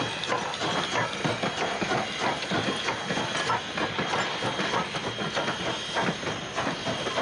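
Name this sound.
steam locomotive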